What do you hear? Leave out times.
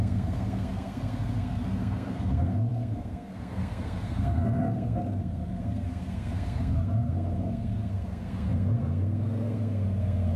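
1998 GMC Sierra's 5.7-litre V8 running through a true dual exhaust with an X-pipe and Street Demon performance mufflers, idling and being revved several times, each rev rising and falling back.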